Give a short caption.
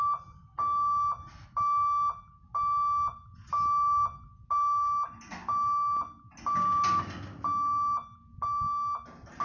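Level-crossing gate warning hooter beeping while the boom barriers come down.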